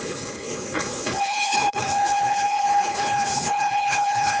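Locomotive whistle of the Grand Sierra Scenic Railroad ride train blowing one long, steady, single-note blast. It starts about a second in and lasts about four seconds, over the rumble of the moving passenger cars.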